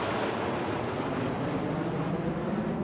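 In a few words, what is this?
jet aircraft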